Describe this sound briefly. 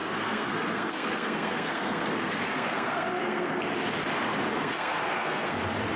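Ice hockey game sound in an indoor rink: a steady hiss of skates on the ice with a few sharp stick-and-puck knocks and scattered distant shouts.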